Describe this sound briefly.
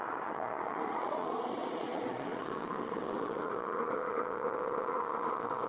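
Boeing 787 airliner on final approach.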